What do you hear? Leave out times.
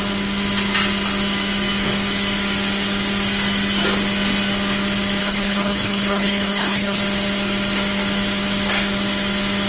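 An electric motor running with a loud, steady hum.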